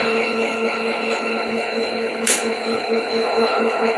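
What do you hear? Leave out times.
Voyager overhead ceiling lift's electric motor running with a steady hum as it lowers a person in a sling onto a bed.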